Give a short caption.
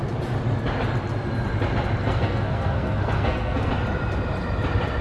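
Japanese pygmy woodpecker tapping at tree bark to find larvae, as faint repeated taps. A louder steady low rumble lies underneath.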